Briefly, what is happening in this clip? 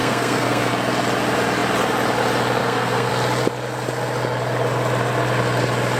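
Allis-Chalmers 7580 four-wheel-drive tractor's turbocharged six-cylinder diesel running steadily under load while it pulls tillage tools through corn stubble.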